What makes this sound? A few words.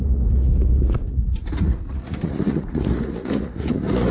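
creek water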